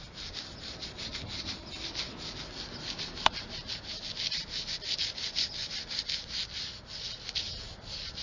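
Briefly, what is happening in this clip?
Bristle brush scrubbing a foaming stain remover into window trim in quick back-and-forth strokes, a dense scratchy rasp.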